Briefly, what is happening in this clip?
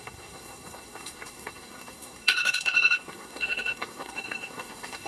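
Hand-peeling a boiled egg.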